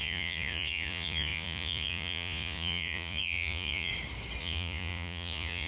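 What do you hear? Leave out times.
Dawn chorus of many songbirds, with short chirps and quick downward-slurred notes overlapping continuously over a faint steady low background rumble.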